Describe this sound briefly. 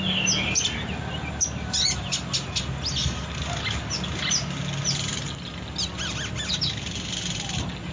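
Male olive-backed sunbird singing: a busy run of sharp high chirps and short rapid trills, with a steady high tone underneath throughout.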